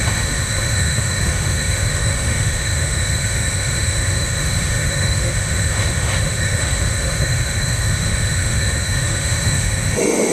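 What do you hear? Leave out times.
Gas torch flame burning with a steady, rumbling rush.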